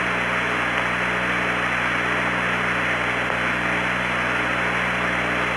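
Steady hiss and hum of the Apollo air-to-ground radio channel with no one transmitting, with a single short click about three and a half seconds in.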